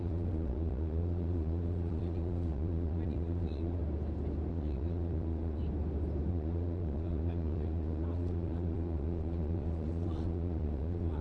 9F22CF28+CP - 737-800 cabin ambience
Somewhere over the English Channel sitting in seat 27F LGW to JSI